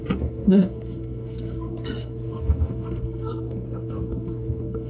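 A pause in speech: a steady low electrical hum from the microphone line, broken by a short vocal sound about half a second in and a few faint clicks.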